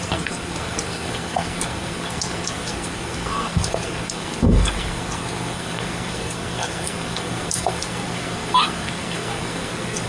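Young kittens, about three weeks old, mewing a few times amid light scattered ticks and rustles, with one dull thump about four and a half seconds in.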